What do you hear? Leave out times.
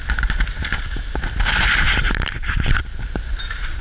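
Sliding over hard-packed snow: a steady scraping hiss, broken by many short clicks and knocks.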